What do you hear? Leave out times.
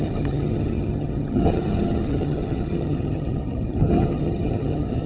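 2015 Kawasaki KX85's two-stroke single-cylinder engine revving hard and easing off again and again as it is ridden.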